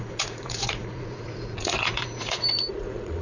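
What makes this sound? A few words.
frying egg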